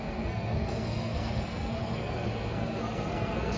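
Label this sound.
train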